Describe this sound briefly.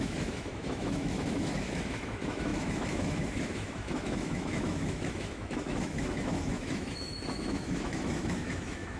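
Electric commuter trains, among them an ex-JR 205 series set, running past close by, with dense clattering of wheels over rail joints.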